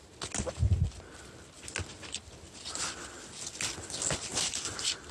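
Dry stems and dead leaves rustling in undergrowth, broken by several sharp twig snaps and crackles spread irregularly, with a dull thud just after half a second in.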